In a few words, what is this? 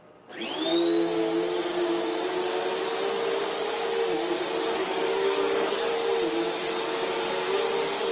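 vacuum cleaner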